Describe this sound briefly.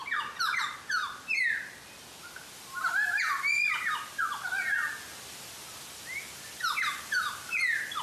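Pied currawongs calling.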